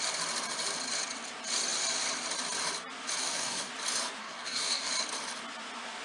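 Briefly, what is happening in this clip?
Wood lathe spinning a thin wooden pin while a hand-held turning chisel cuts it: a loud scraping hiss, broken by several short pauses as the tool lifts off.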